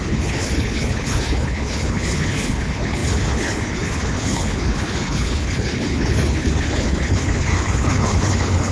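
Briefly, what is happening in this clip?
Double-stack container well cars of a CN freight train rolling across a steel girder bridge: a steady rumble of wheels on rail with scattered clicks and clanks.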